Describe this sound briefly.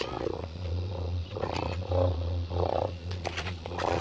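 Robotic toy cat purring.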